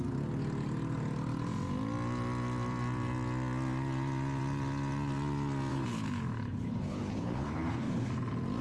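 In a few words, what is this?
motorcycle engine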